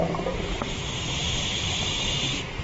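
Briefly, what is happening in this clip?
Scuba diver's exhaled bubbles rumbling up from the regulator, heard underwater.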